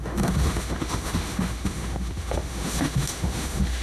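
A cardboard box being opened by hand and a bubble-wrapped object pulled out: rustling of cardboard and bubble wrap with many scattered knocks and taps, the sharpest a little after three seconds in.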